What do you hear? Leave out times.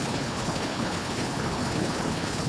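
Small river waterfall pouring over a rock ledge into a pool: a steady, unbroken rush of falling water.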